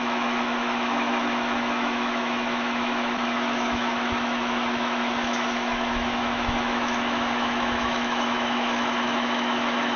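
Metal lathe running with a center drill fed slowly into the end of a spinning stainless steel bar: a steady motor hum with an even noise beneath it.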